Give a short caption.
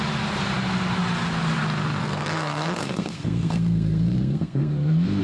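Rally cars, among them Ford Fiesta R5s, driven flat out through corners: engine notes climbing and falling in quick succession as the drivers shift up and down.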